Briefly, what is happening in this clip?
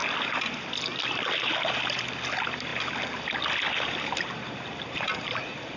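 Kayak paddle strokes in calm water: repeated splashes of the blades entering the water.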